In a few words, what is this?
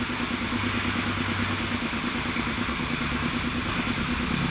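paint sprayer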